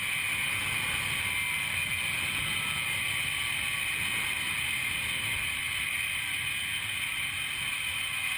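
Steady rush of wind on a GoPro's microphone as a rider speeds down a zip line, with a steady high hum from the trolley running along the cable. It eases a little near the end as the ride slows toward the landing.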